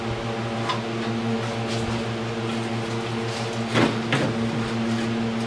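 A steady low machine hum, with a few light knocks and clicks as the ATV transmission case and shift linkage are handled. The loudest knocks come about three and a half seconds in.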